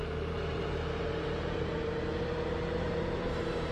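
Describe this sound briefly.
Ventrac 4500Z compact tractor with a KX480 snowblower running steadily while clearing snow.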